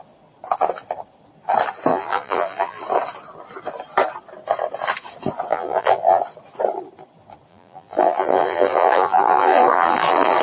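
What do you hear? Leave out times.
Long latex twisting balloon squeaking and rubbing as it is twisted, folded and locked into shape by hand, in irregular stretches with short pauses and a few sharp clicks.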